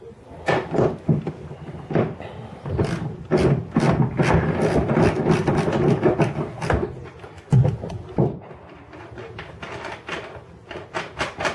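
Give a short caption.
Hand ratchet with a 15 mm socket clicking in quick runs while a car seat's floor bolt is turned out, with separate knocks and clicks of the tool between runs.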